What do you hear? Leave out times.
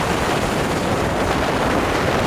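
Steady rush of wind on the microphone mixed with tyre and road noise from cars travelling at highway speed.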